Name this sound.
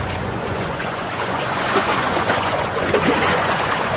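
boat wake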